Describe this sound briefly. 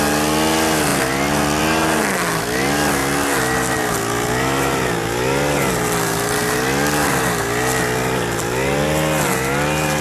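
Stihl FS 90 R string trimmer's small 4-MIX engine running while cutting grass, its speed rising and falling over and over.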